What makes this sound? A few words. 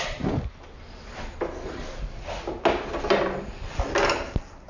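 miter saw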